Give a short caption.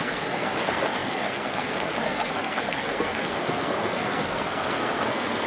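Running water, a steady rushing with occasional faint clicks.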